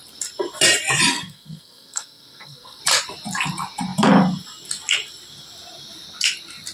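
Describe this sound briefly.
Eating sounds: spoons clicking and scraping on metal plates of rice, with chewing and mouth smacks in short, irregular bursts.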